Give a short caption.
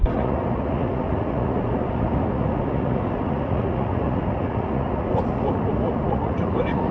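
Dash-cam audio from a moving car.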